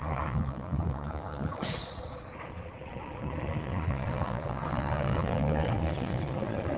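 KAMAZ trucks' diesel engines running hard under load while towing another vehicle on a cable. The sound changes abruptly about one and a half seconds in.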